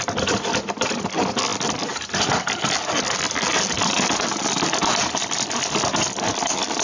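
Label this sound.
plastic packaging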